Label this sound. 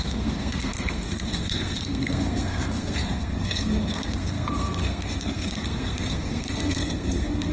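handling noise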